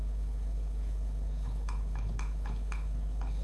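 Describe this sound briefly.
Computer mouse buttons and keyboard keys clicking in three short clusters of sharp clicks, over a steady low hum.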